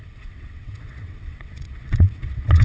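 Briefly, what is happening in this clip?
Mountain bike ridden fast down a dirt trail, heard from a helmet-mounted camera: a steady rumble of wind and tyres on the mic with the bike rattling.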